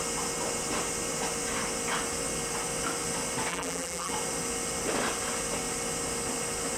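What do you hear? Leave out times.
Steady electrical hum with a constant high hiss, broken by a few faint clicks and knocks.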